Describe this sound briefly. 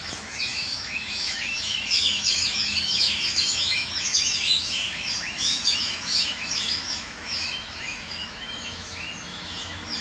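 Many birds chirping, short high calls overlapping one another in a busy chorus.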